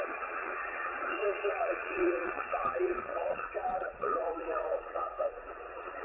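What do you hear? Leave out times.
Amateur radio voice received on 40 metres (7.177 MHz single sideband) through the Yaesu FT-710 transceiver's speaker: a station talking in thin, band-limited audio over a steady hiss of band noise.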